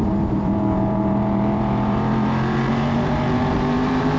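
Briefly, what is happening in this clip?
SK Modified race car's V8 engine at racing speed, heard from inside the cockpit. The revs climb steadily along each straight.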